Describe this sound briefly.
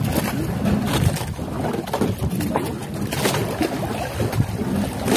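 Choppy sea water sloshing and splashing against a small fishing boat in strong waves, in an uneven rush of noise.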